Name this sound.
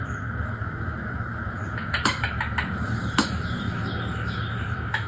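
parrot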